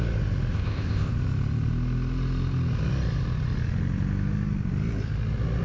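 BMW motorcycle's engine running under way, its pitch rising and falling several times as the throttle is opened and eased, over steady wind rush on the microphone.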